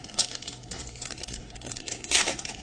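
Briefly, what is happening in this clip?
Silvery foil wrapper of a Topps Chrome baseball card pack being torn open and crinkled in the hands.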